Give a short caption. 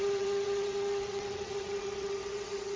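Spindle of a 4-axis CNC wood router running with a steady high-pitched whine over a hiss as it carves a curved mould into a laminated plywood block.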